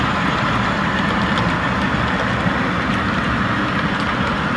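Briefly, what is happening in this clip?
Model Class 47 diesel locomotive hauling a container train on a model railway, running steadily.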